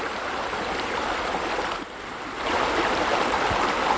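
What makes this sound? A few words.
water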